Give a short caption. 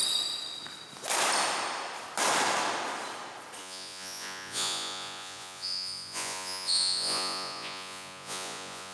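Badminton rally.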